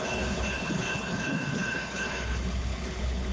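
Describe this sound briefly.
Empty coal hopper train rolling past, its steel wheels rumbling and clattering on the rails.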